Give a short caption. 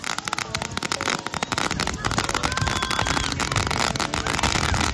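Ground-set fireworks going off together.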